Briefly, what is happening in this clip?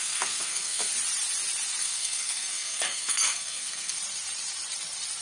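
Tomato paste and spice masala sizzling in hot oil in a non-stick frying pan, with a steady hiss, while a spatula stirs it, scraping and tapping against the pan every so often.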